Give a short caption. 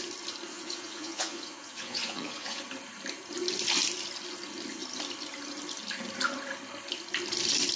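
Bathroom sink tap running while water is splashed onto the face by hand to rinse off a cream cleanser.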